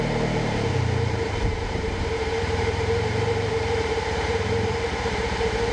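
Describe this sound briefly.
Polaris General XP 1000 side-by-side running, with a steady high whine throughout.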